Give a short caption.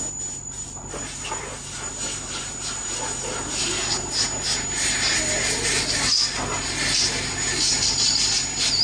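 Hand tools rubbing, scraping and clinking against the steel underside and front frame of a compact tractor during repair work.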